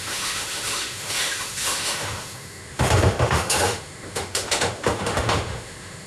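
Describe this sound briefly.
Kitchen clatter of metal pots and utensils.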